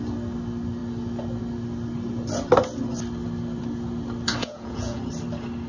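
Thick blended drinks poured from plastic blender containers into plastic cups, then sharp plastic knocks and clicks as the containers are set down and dome lids are pressed onto the cups. The loudest knock comes about two and a half seconds in. A steady low hum runs underneath.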